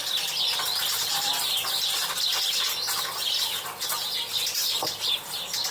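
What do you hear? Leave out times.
Many small birds chirping and chattering at once in a dense, continuous twitter.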